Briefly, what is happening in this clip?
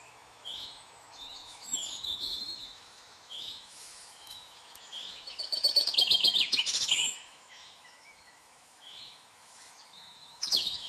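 Small songbirds singing: faint chirps throughout.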